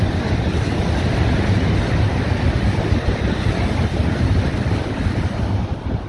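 Eurostar high-speed train running past at speed: a steady rush of air and wheels. Heavy wind buffets the microphone throughout.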